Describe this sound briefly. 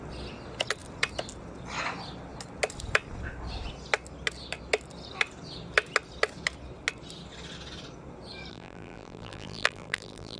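Sparrows chirping at a feeding spot, with many sharp ticks of beaks pecking seed off the metal window sill, coming in quick runs.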